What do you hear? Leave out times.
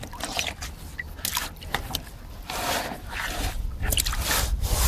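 A freshly caught bream being handled in shallow water at the bank: irregular small splashes and drips.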